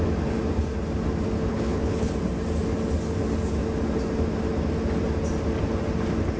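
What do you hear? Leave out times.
Diesel engine of a DB V60 (class 363) shunting locomotive running steadily under way, heard from inside the cab: an even engine drone with a low rumble of the locomotive rolling along the track.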